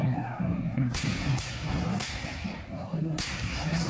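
Four sharp black-powder musket shots in a ragged sequence: the first about a second in, two more within the next second, and the last about a second after those.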